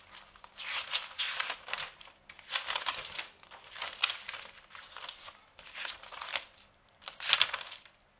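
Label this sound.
paper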